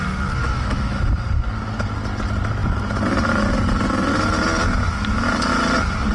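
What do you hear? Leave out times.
Kawasaki KDX220 two-stroke single-cylinder dirt bike engine under hard riding, revving up and falling back over and over as the throttle is worked.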